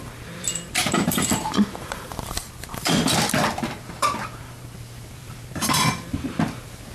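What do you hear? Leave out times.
Irregular knocks and clatters of toys being handled in a plastic toy bin, about half a dozen louder clatters spread out with quiet between them.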